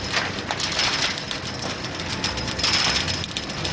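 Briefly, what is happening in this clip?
Chain-link fence rattling and clinking under a climber's hands and feet, many short irregular metallic clicks over a steady background noise.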